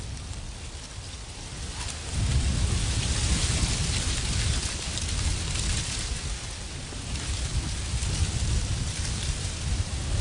Tempelhof, Berlin, Deutschland - wind in oak tree
Berlin Tempelhof airfield, small oak tree in strong wind, dry leaves rattling
(SD702, DPA4060)